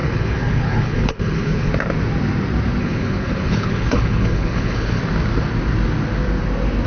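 Hand tools clicking against the metal fuel filter bracket and its bolts under a Nissan NV350's seat: three sharp metallic clicks, the loudest about a second in, over a steady low hum.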